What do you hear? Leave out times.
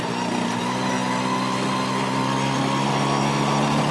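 Spartamet 301 bicycle engine, a small two-stroke, running at a steady pitch.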